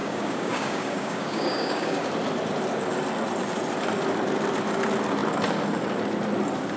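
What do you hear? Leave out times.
Wooden trolley's castor wheels rolling over a polished concrete floor: a steady rumble.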